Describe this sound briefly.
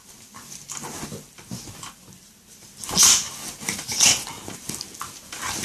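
A pit bull–type dog play-fighting with a cat on a bed: a run of short breathy huffs and snorts with rustling bedding.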